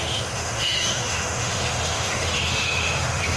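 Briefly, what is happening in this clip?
A steady, pulsing high-pitched insect chorus.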